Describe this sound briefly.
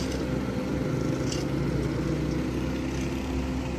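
Heavy diesel engines of an asphalt paver and the dump truck feeding it, running steadily with a constant hum as the paver slowly pushes forward while laying asphalt.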